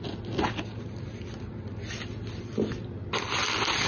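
Crumpled brown packing paper crinkling and rustling as it is pulled out of a gift box, starting suddenly about three seconds in; before that, only soft handling with a couple of light knocks.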